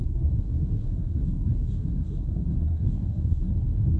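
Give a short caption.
Road and engine rumble of a moving RV van, heard from inside the cab.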